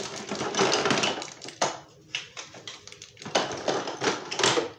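Small toy train cars and pieces clattering and knocking together as they are rummaged out of a shelf bin by hand, in irregular bursts of clicks.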